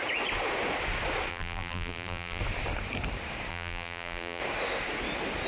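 Rushing river water with gusty wind buffeting the microphone; a few short high chirps near the start.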